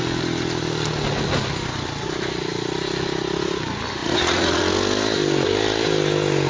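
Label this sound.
dirt bike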